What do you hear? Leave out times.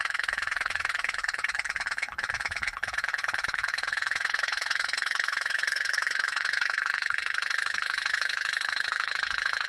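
Pop-pop boat running: its small steam boiler pops in a rapid, steady, even putt-putt that drives the boat along.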